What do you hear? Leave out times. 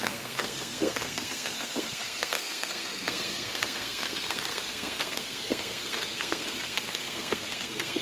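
White bengal flare with titanium sparks burning: a steady hiss with scattered faint crackles, growing slowly louder.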